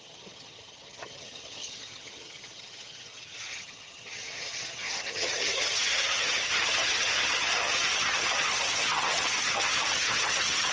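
Red-hot brass ingot quenching in a shallow pan of water: the water sizzles and bubbles around the hot metal. It grows louder about halfway through, then holds steady.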